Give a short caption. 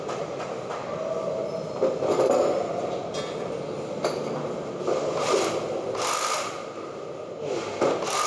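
Handheld electric drill boring into a wall: several short bursts.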